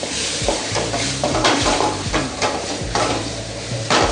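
Curry sizzling in a steel wok while a metal ladle stirs it, with several scrapes and clanks of the ladle against the wok; the loudest clank comes near the end.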